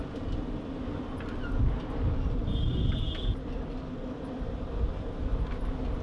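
Steady rumble of road traffic, with scattered light clicks and one brief high-pitched beep about two and a half seconds in.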